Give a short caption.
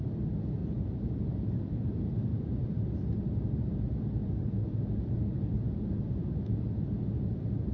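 Steady cabin noise of an Embraer 190 airliner in flight, heard from a window seat by the wing: a low, even rumble of its GE CF34 turbofan engines and airflow, with no change in pitch or level.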